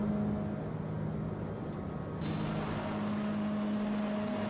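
Radial forging machine running as its hammers work a red-hot steel bar: a steady mechanical hum with a few low droning tones. About two and a half seconds in, the sound turns brighter and hissier.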